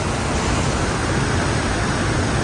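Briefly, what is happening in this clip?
Torrent of water rushing through a narrow rock gorge, a steady dense rush with a deep rumble.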